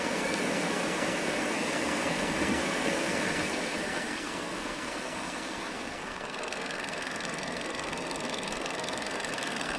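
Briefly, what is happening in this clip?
2022 Hyundai Elantra's engine idling steadily, with a light ticking.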